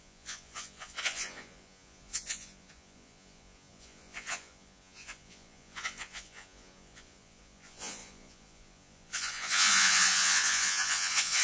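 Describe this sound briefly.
Small die-cast metal toy cars being handled: scattered clicks and clacks.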